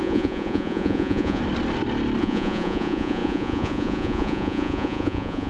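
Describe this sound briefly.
Dirt bike engine running steadily at low to moderate revs, with a fast even pulsing note, as the bike is ridden along a singletrack trail.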